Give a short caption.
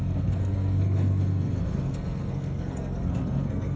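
Car interior while driving through floodwater: a steady low engine and cabin drone with water washing along the car's sides.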